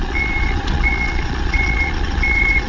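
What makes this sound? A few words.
camper van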